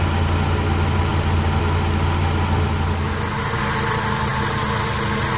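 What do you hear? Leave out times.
2015 Honda CR-V's 2.4-litre four-cylinder engine idling, heard from beneath the car as a steady hiss over a low hum.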